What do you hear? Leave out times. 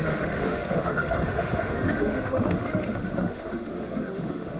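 Scuba breathing heard underwater through a regulator.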